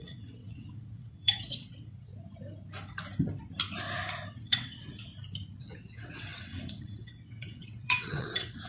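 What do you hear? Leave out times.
Metal spoons clinking and scraping against ceramic bowls as several people eat, in scattered sharp clinks at irregular intervals.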